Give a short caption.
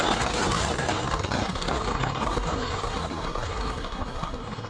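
Porsche 911's flat-six engine accelerating, heard from outside the car's bodywork, under a loud rush of wind and tyre noise on the wet track.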